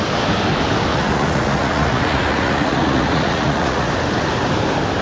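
Mountain stream rushing over rocks and small cascades, a steady, even rushing noise.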